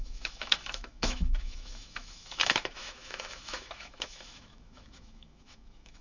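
Sheet of paper crinkling and rustling in several bursts as it is pulled open and smoothed flat by hand, dying away over the last two seconds.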